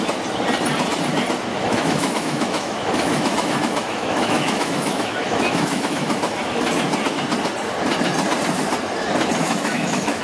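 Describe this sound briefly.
JR Yamanote Line electric commuter train passing at speed: a continuous rumble and hiss with a rhythmic clatter of wheels over rail joints.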